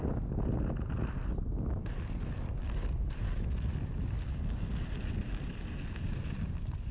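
Heavy wind buffeting on a mountain biker's camera microphone during a fast downhill run, over the rumble and knocks of the bike on a rough dirt trail.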